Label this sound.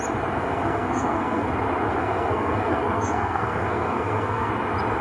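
jet engine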